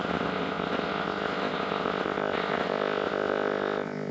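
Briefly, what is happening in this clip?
Racing kart's prototype ZR28R engine running at full throttle, its pitch climbing steadily down the straights.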